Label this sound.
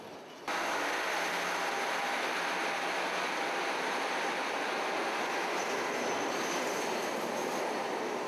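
train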